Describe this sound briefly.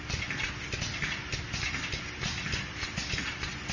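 PVC shrink-capsule making machine running.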